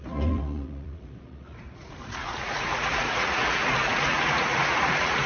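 The orchestra's closing chord of the aria sounds and fades, then theatre audience applause swells from about two seconds in and carries on steadily.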